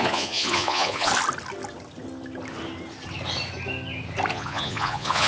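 Water splashing and trickling as raw vegetables (lettuce, herbs, cucumber) are washed by hand in a basin, in two spells with a quieter gap between them.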